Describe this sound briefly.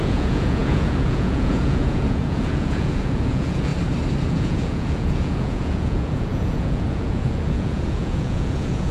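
Steady rumble of city traffic on wet pavement in the rain.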